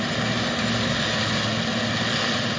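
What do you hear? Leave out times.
John Deere 7720 Titan II combine running steadily under load while harvesting soybeans: a loud, even drone of the diesel engine and threshing machinery, mixed with a tractor running alongside pulling a grain cart.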